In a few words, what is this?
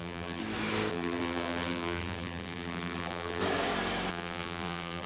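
vehicle engine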